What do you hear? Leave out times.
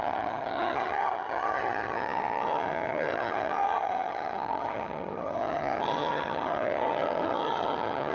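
Spectators in a gym shouting and talking over a wrestling bout.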